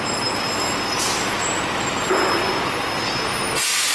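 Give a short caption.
R188 subway train pulling out and running away on elevated track: steady rail and wheel noise.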